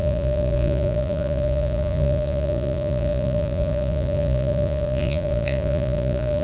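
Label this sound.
eating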